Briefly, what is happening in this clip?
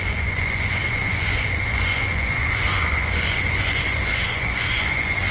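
Night insect chorus: crickets trilling steadily in two high, unbroken tones over a low hum.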